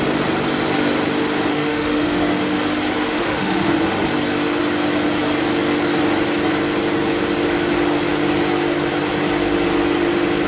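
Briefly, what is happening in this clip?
Jigsaw mounted upside down under a homemade bench table, running steadily as a laminated particleboard strip is fed through its blade.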